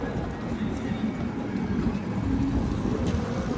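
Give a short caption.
Street traffic echoing through a stone passage.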